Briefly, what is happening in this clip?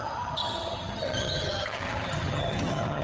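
Volleyball being played in a gymnasium: repeated sharp slaps of the ball off players' hands and forearms, and thuds of it on the wooden floor, echoing in the hall.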